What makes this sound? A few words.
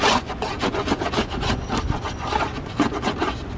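hive tool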